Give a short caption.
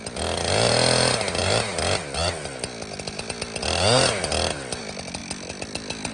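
Gas chainsaw idling with short throttle blips.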